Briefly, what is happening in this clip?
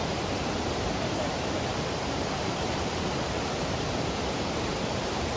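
Waterfall rushing steadily: a dense, even noise of falling water, heaviest in the low end.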